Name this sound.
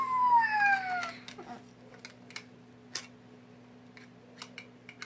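toy knife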